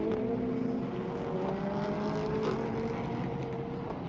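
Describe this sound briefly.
Race cars passing at speed on the track, several in succession and overlapping. Their engines climb in pitch and drop back at each gear change.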